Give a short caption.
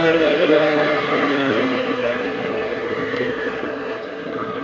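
1999 Honda CBR600 F4's inline-four engine idling.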